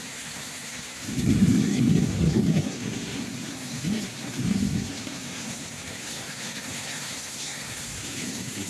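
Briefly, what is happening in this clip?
Heavy rain pouring steadily onto a wet brick-paver sidewalk and street, with a steady hiss.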